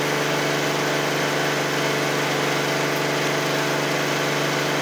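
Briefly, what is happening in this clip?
Pressure washer running steadily at one even pitch, its motor and pump humming under a loud hiss of spray, used to wash scale out of a steam boiler.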